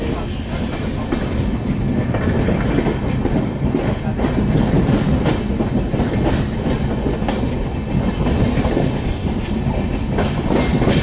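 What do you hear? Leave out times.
Passenger express train running at speed, heard from inside a coach: a steady rumble with the wheels clattering over rail joints.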